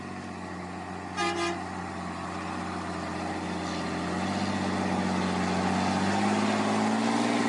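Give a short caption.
Diesel engine of an FNM truck pulling under load.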